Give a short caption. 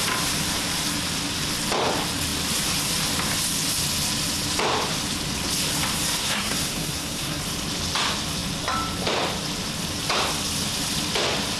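Meat and vegetables frying in a wok over a high gas burner: a steady sizzle with the hiss of the flame.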